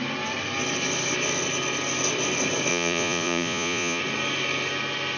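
Metal lathe running with its tool taking a light cleanup cut along the outside of a spinning brass bar. A higher steady note joins the machine sound from about half a second in until about four seconds in, while the cut is under way.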